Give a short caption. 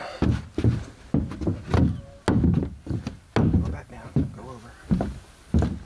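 Irregular wooden knocks, clacks and thuds as pine 2x4 boards are set down and shifted on a plywood deck, with footsteps on the plywood.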